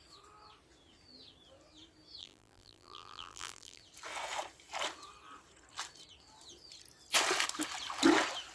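Birds chirping over and over in short, falling high calls, fairly faint. A few brief rushing noises come in from about three and a half seconds in, the loudest about seven and a half seconds in.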